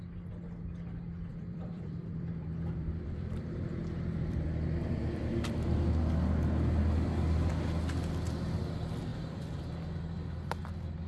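A motor vehicle's engine running as it passes, a low hum that grows louder to about two-thirds of the way through and then fades. A few faint knocks sound over it.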